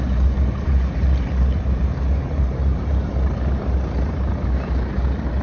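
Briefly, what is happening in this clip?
North American T-6 Texan's Pratt & Whitney R-1340 nine-cylinder radial engine running at taxi power with its propeller turning, a loud, deep, steady drone.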